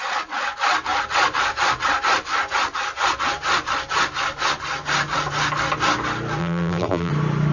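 Handsaw cutting through a woody bougainvillea branch: quick, even back-and-forth strokes, about five a second, that blur together near the end.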